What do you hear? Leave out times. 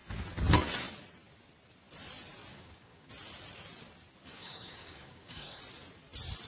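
Songbird nestlings begging while being fed at a ground nest.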